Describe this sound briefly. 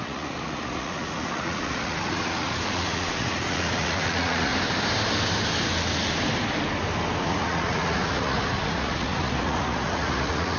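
Road traffic on a wet street.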